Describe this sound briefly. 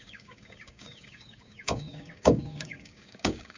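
Chickens clucking.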